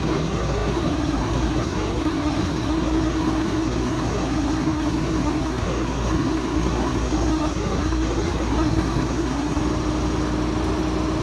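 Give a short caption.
Diesel engine of a Mack Granite crane truck idling steadily, with a constant droning tone and no changes in speed.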